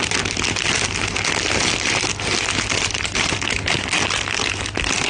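Paper bag crinkling and rustling in dense, irregular crackles as fingers peel back its sealing sticker and work open the folded top.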